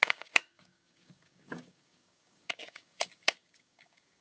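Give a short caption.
AA batteries being pressed into a plastic battery holder, making a series of irregular clicks and knocks along with the rustle of the plastic casing being handled.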